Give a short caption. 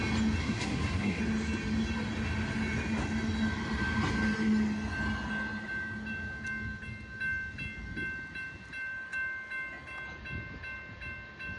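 A freight train of tank cars rolling past close by: steady wheel-on-rail rumble with occasional clacks over the rail joints.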